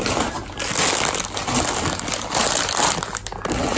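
A grocery bag and its packaging crinkling and rustling as hands rummage through the groceries, in irregular bursts, the loudest about two and a half seconds in.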